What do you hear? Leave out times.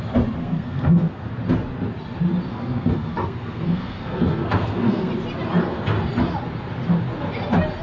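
Carriage of the Scenic Railway, a steep cable-hauled incline railway, rumbling and clacking down its track, with frequent irregular clicks over a steady low rumble. Passengers' voices run underneath.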